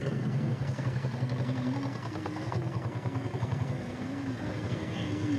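Motor vehicle engine idling in street traffic, with a separate wavering tone gliding up and down above it.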